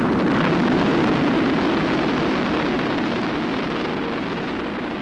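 Research rocket's motor at liftoff: a loud, steady rush of exhaust noise that slowly fades as the rocket climbs away.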